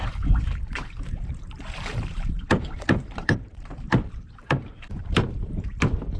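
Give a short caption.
Knife chopping through a trevally's head.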